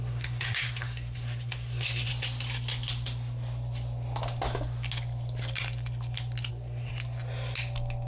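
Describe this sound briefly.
Close-miked eating of a king crab seafood boil.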